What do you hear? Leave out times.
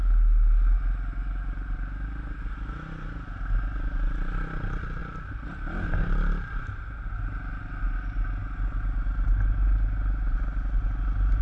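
Pit bike engine running as it is ridden, under a heavy low rumble of wind buffeting on the helmet microphone.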